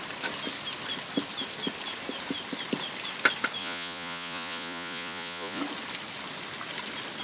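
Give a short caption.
Farmyard birds calling, among them fowl.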